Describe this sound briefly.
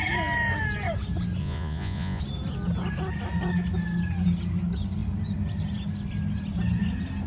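Gamefowl chickens clucking and calling on and off.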